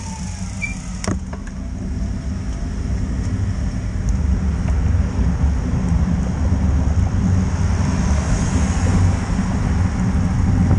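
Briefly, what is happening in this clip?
Steady wind rush and road noise while cycling, heaviest in the low end.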